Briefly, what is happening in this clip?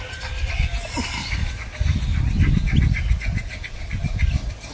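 Open-air field ambience: wind gusting on the microphone.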